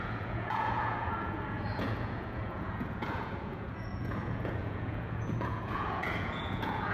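Pickleball rally: paddles hitting the hard plastic ball in a string of sharp pops about a second apart, ringing in a large hall.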